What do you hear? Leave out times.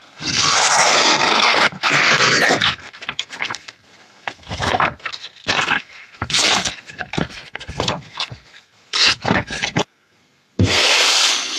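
A small D2-steel folding-knife blade slicing through a sheet of printed paper in a string of short, irregular scraping cuts, the paper rustling as it is handled between strokes. The blade goes through the paper with ease, a sign of a keen edge.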